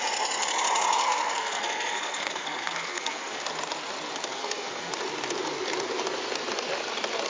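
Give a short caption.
A 16mm-scale live-steam garden railway train, a tank locomotive and a long rake of carriages, running past with a rapid clicking rattle of wheels on the track.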